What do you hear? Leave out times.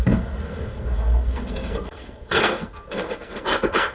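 Ceramic floor tiles clacking and scraping against each other and the floor as they are handled and set in place, with a manual rail tile cutter worked on a tile. Sharp irregular knocks come and go, with a couple of longer scratchy scrapes.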